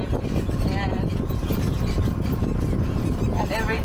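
Open-sided tour tram driving along a farm track: a steady low rumble of its running gear and the rough road, with faint voices briefly at about a second in and near the end.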